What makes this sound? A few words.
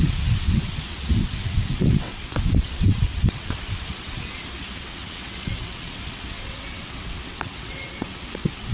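wind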